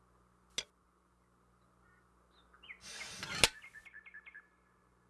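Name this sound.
sword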